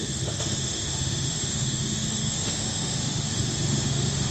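Steady low engine-like drone with a constant thin high whine above it. A couple of faint short squeaks come about half a second and two and a half seconds in.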